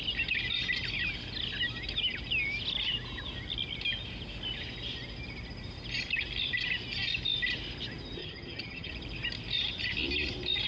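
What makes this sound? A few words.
birds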